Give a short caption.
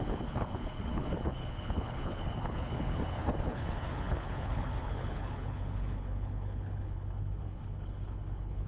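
A heavy truck's diesel engine running steadily while driving, heard inside the cab as a low drone.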